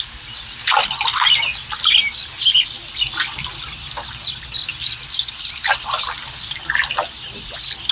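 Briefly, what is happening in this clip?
A chorus of small birds chirping and singing, with water dripping and trickling off a canoe paddle.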